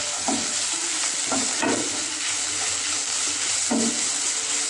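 Chopped cabbage, carrot and green beans sizzling as they are stir-fried in a non-stick frying pan, with a few scrapes of a wooden spatula against the pan.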